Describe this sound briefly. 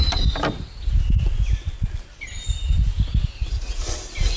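Birds calling from the mangroves with short whistled chirps and brief falling notes, over irregular low buffeting of wind on the microphone.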